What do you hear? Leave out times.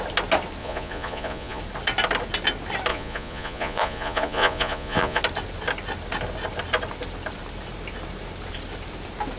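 Metal clicks and clinks of bolts being started by hand into a freshly sealed rear differential cover on its axle housing, with a couple of sharper knocks among them, over a steady low hum.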